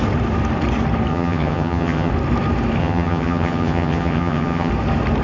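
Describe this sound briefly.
Steady drone of a ship under way, a low hum with a fainter higher tone running through it, mixed with wind and water noise.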